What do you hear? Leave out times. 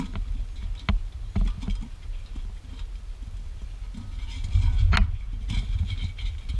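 Puppies jostling at a steel bowl right beside the microphone: scattered small clicks and knocks against the bowl.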